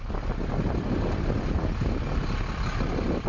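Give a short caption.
The diesel engine of a 2003 Freightliner FL80 Vactor truck idling steadily, heard first from inside the cab.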